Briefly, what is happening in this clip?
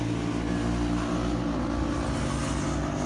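Motorcycles riding past one after another, their engines rising and falling in pitch as each goes by, over a deep rumble.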